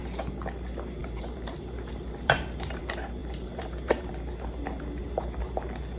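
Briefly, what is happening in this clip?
German shepherd eating soft meatloaf from a plate, chewing and licking with scattered sharp clicks.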